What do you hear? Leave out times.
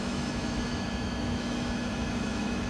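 Steady electric hum and fan noise of trains at a station, a low drone that holds one pitch throughout.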